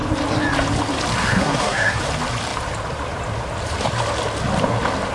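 River water splashing and trickling as a domestic elephant lying in the shallows is scrubbed and doused by hand.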